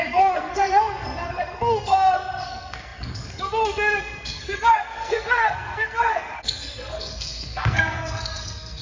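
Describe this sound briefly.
A basketball game in play on a hardwood gym floor: the ball bounces repeatedly and voices carry through the echoing hall.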